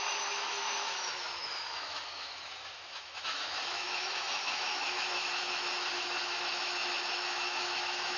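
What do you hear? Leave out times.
Hand-held electric drill boring into massaranduba hardwood planks, running in three long stretches.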